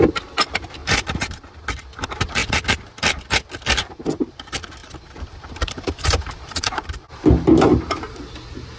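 Small metal tool scraping and clicking between the coils of a Buderus GB142 boiler's heat exchanger, picking at the hard deposits that plug it: a run of sharp, irregular clicks and scrapes, with a louder knock about three quarters of the way through.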